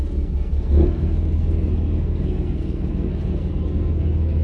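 Engine running steadily with a deep rumble, a short thump about half a second in, after which it runs a little louder.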